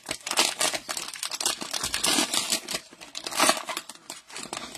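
Plastic cello-pack wrapper of a trading-card fat pack being torn open and crinkled by hand. A dense crackling rustle with a few louder tearing surges, dying down near the end.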